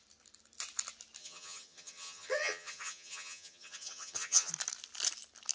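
Thin clear plastic jewelry bag crinkling in the fingers as it is handled and opened, in many short irregular crackles. A brief voice-like call that rises and falls in pitch comes about two and a half seconds in.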